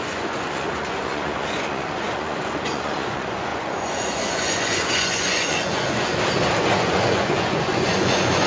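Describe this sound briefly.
Norfolk Southern intermodal freight train's cars rolling past, a steady wheel-on-rail running noise.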